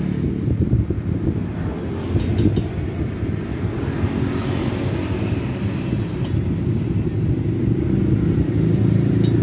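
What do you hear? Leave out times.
Steady low rumble of motor-vehicle engines, like road traffic or an idling motorbike.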